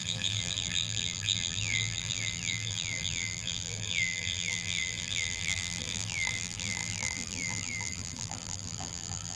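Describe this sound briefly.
Outdoor forest ambience: a steady high-pitched insect drone.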